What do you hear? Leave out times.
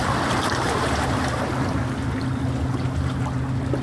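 Water lapping and splashing, over a steady low engine hum from a vessel on the river.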